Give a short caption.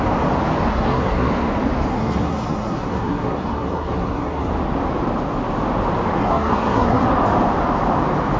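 Steady road traffic noise: cars running past on a city street, one continuous rumble with no single vehicle standing out.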